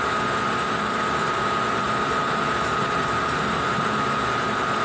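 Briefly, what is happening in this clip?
Milling machine running a 3/8-inch end mill as it cuts a slot through steel plate: a steady high-pitched whine over cutting noise.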